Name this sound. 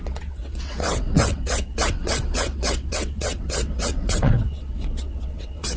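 nail file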